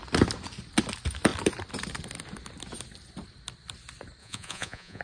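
Irregular sharp clicks and knocks from harnessed Belgian draft horses and their tack, dense for about the first two seconds and then thinning out.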